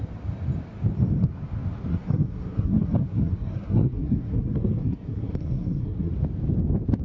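Wind buffeting the microphone: a gusty low rumble that keeps rising and falling.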